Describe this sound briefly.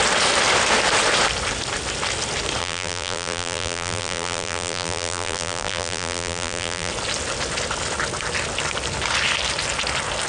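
Red-marinated beef short ribs sizzling on a hot cooking surface.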